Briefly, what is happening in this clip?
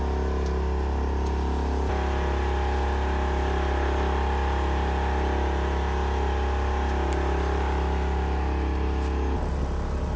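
The Folkboat's engine running steadily under power, a loud, even low drone.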